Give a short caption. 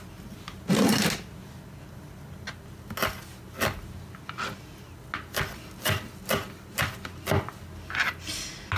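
Chef's knife chopping cilantro on a plastic cutting board.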